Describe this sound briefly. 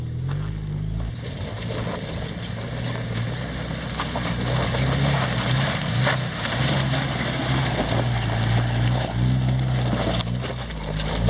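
Off-road vehicle engine running at low speed as it crawls up a steep, rocky trail, with knocks and rattles over the rocks.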